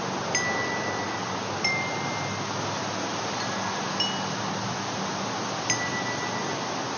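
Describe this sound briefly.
Outdoor ambience: a steady hiss.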